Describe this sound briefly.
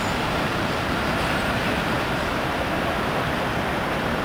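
Busy city road traffic.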